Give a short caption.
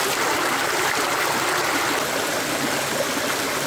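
Small mountain stream running over rocks.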